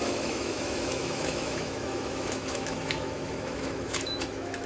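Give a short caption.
Eggs being cracked one by one into a stainless steel pot of water.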